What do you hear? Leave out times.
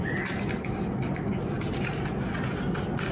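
Small cardboard box being opened by hand: faint rustles and a few small clicks.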